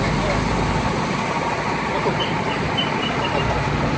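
Steady outdoor noise with a low rumble under several people's voices talking, with a short run of high chirps about two and a half seconds in.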